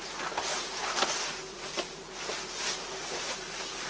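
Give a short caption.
Silk kimono fabric rustling and brushing as the garment is handled and put on, with a few faint knocks. A steady faint hum sits underneath.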